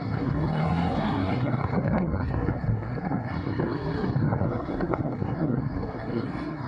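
KTM 250 Duke's single-cylinder engine running under way on a rough, rocky track, with many short knocks and rattles from the bumps. The engine pitch rises briefly about half a second in.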